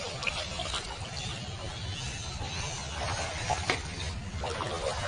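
MN99S 1/12 scale RC Land Rover Defender 90 crawling over loose river stones: scattered clicks and knocks of tyres and rocks over a steady low rumble.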